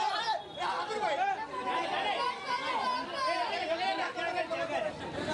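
Crowd chatter: many voices talking and calling over one another at once.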